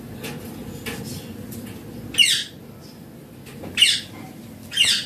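Indian ringneck (rose-ringed) parakeet calling: three short, loud squawks in the second half, the last two about a second apart.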